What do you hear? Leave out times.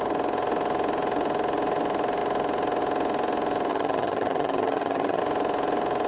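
Steady mechanical whir of an 8mm film projector running.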